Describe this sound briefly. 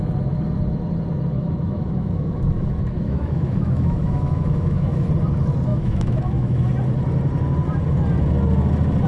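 Onboard recording of a 2009 MAN 18.310 HOCL-NL compressed-natural-gas city bus under way: a steady low engine drone with a faint whine from the driveline and ZF Ecomat automatic gearbox that drifts up and down in pitch.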